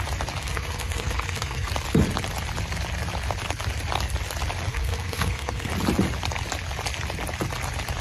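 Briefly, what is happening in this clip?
A shovel scooping and dumping soil from a wheelbarrow.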